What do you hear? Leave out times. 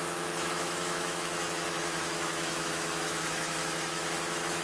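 Paramotor trike's engine and propeller running steadily in flight.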